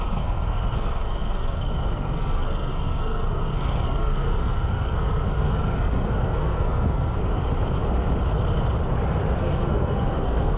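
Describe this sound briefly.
A 13 hp four-stroke rental kart engine running hard, heard onboard; its note rises and falls with the throttle.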